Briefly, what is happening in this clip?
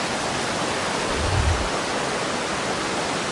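Steady, even rush of the Reekie Linn waterfall, swollen in spate.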